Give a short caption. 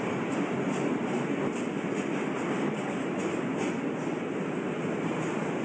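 Vintage R1–R9 "Arnine" subway train running along a station platform.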